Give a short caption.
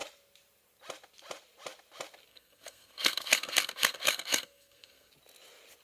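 Airsoft electric rifle firing on full auto: two short bursts of rapid clicking shots.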